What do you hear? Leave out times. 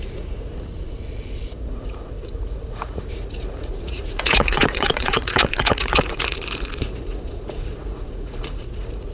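Aerosol spray paint cans hissing in short spurts against a train's metal side.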